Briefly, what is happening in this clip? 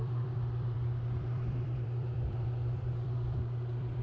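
Fahrenheat FZL4004F 4000-watt 240-volt wall heater's fan running on its first test after installation.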